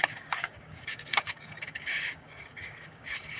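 Colored paper rustling and crackling faintly as it is rolled and pressed into a tight tube between the fingers, with scattered small clicks.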